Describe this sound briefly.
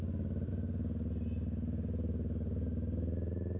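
Motorcycle engine running under way in traffic, heard from the rider's seat.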